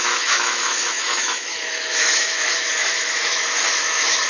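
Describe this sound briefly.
Ryobi adjustable-speed right-angle tool spinning a red bristle brush against cedar logs, a steady motor tone under the hiss of bristles scouring the wood.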